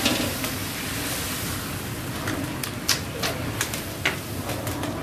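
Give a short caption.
Wood fire crackling under a large steaming cooking pot while a long metal ladle stirs it: a steady rush with scattered sharp clicks and knocks.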